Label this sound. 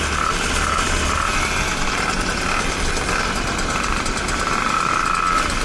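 moped engine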